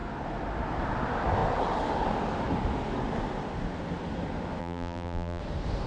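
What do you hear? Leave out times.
Street traffic noise with wind buffeting the microphone.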